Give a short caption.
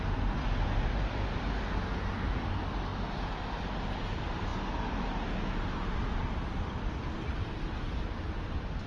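Road traffic on a wet street: a double-decker bus passes close by.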